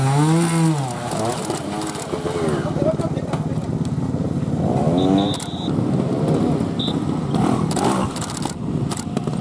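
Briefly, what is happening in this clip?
Trials motorcycle engine blipped and revved in short bursts, rising and falling in pitch between lower running, as the bike is worked over rocks and concrete blocks.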